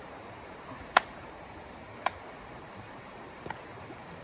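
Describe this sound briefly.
Shallow river flowing steadily over its stones.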